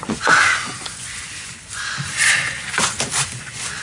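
A few short clicks and taps with light rustling, from metal jumper-cable clamps and wires being handled and connected.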